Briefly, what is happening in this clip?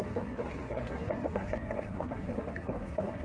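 Aquarium water bubbling.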